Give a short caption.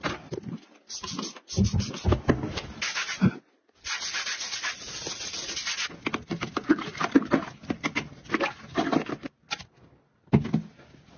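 A run of household cleaning sounds.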